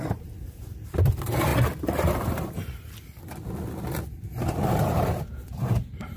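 A sharp knock about a second in, followed by two bouts of scraping and a click near the end: metal and plastic being handled and dragged while the car's axle is being readied to pull out.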